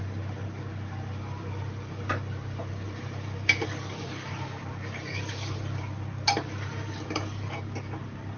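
A metal ladle stirs sliced onions into mutton frying in oil in an aluminium pressure cooker, clinking sharply against the pot several times over a soft sizzle.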